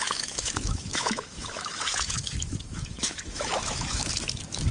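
Water splashing and trickling as a mesh fishing keepnet is lifted out of shallow river water, with many small splashes and drips as it drains.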